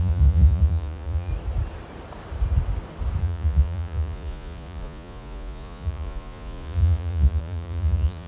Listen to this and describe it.
Soundscapes > Nature
This was recorded in Cornwall on an iPhone 14, Birds, wind and forest atmosphere.